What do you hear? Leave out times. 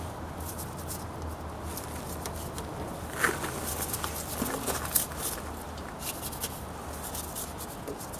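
Brush scrubbing the metal frame of a Honda trike.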